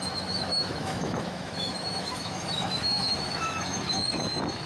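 Heavy diesel truck idling, with short high metallic squeals coming and going over the steady engine hum.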